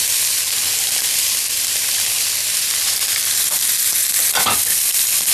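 Aromatics and vegetables sizzling steadily in hot oil in a pan during a stir-fry. About three-quarters of the way through there is a brief knock.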